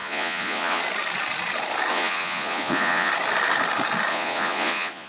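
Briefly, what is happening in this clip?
A cicada calling.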